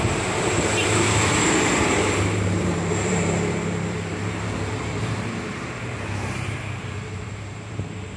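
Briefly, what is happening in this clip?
Motorbike riding along a road, with wind rushing over the microphone over the engine's running.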